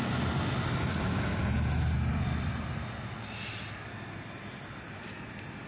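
Loud, low mechanical rumble that drops off about two and a half seconds in, leaving a quieter, steady running noise.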